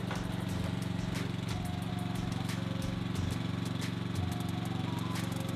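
Ride-on lawn mower engine running at a steady speed as the mower drives over bumpy dirt, with scattered sharp clicks.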